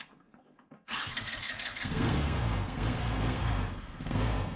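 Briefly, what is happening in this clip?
Peugeot Django 125 scooter's single-cylinder four-stroke engine restarted on its electric starter: two short bursts of cranking.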